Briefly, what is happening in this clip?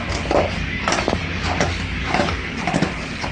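A gloved hand kneading and squeezing cornstarch-and-lotion cloud dough in a plastic bowl: irregular soft squishes and knocks as the dough is pressed and the bowl is handled.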